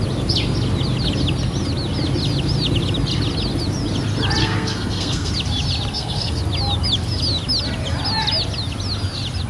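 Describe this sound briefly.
A brood of chicks peeping without pause: quick, thin, high peeps that slide downward, with a mother hen's occasional lower clucks among them.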